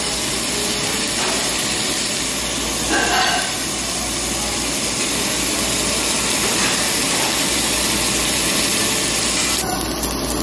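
Thick slices of pork belly sizzling on a tabletop barbecue grill: a steady, dense hiss that starts suddenly. There is a brief louder moment about three seconds in.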